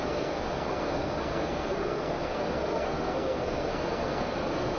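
HP Jet Fusion 540 3D printer running, a steady mechanical rumble.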